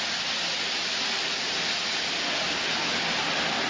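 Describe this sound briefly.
Hot oil sizzling and bubbling in an iron kadai as eggplants deep-fry over a gas burner, a steady hiss.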